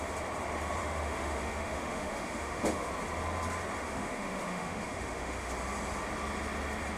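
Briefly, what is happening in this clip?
Inside a 1992 Nissan Diesel U-UA440LSN city bus standing still, its diesel engine idling with a steady low rumble while traffic passes outside.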